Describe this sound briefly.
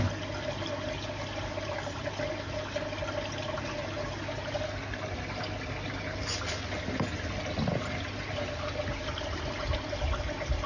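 Water trickling steadily into a koi pond, over a faint steady hum. Koi feeding at the surface make a few brief splashes.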